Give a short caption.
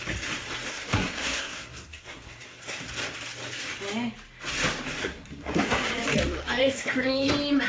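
Irregular knocks, clunks and rustles of frozen food packages and plastic freezer bins being handled and moved around in a side-by-side freezer.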